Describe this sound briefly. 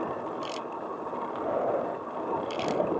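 Bicycle riding along a paved street: a steady rush of tyre and wind noise, with scattered light clicks and rattles from the bike.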